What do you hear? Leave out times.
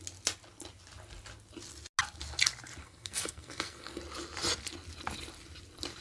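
Close-miked chewing and crunching with many sharp, wet mouth clicks: a person eating spiced beef oxtail and crunchy raw vegetables by hand. A steady low hum runs underneath.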